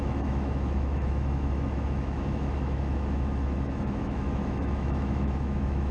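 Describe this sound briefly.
Tecnam P2002 JF's Rotax 912 four-cylinder engine and propeller droning steadily at cruise power in level flight, a loud, even hum with no change in pitch.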